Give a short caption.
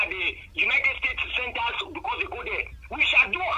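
A person talking over a telephone or call line, in phrases broken by short pauses, the voice thin and narrow as on a phone connection.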